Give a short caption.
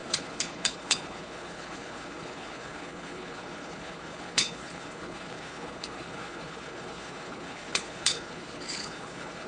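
Sharp metal-on-metal clicks as a long steel punch is worked against the cartridge retainer inside a Remington Model 12 rifle receiver.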